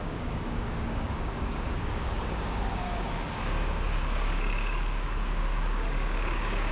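Street traffic with a double-decker bus running close by; its low engine rumble grows louder about halfway through, and a hiss comes in near the end.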